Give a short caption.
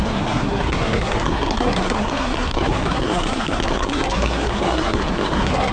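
Lightning Racer wooden roller coaster train running at speed along its wooden track, with wind blowing hard across the microphone. Loud and steady throughout.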